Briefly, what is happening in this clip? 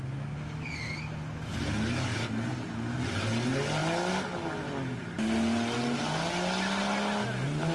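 Nissan Patrol 4x4 engines revving up and falling back again and again as the vehicles work through deep mud.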